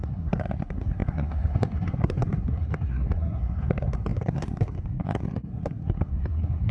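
Aerial fireworks display: many shells bursting in rapid succession, a dense run of sharp bangs and crackles over a continuous low rumble.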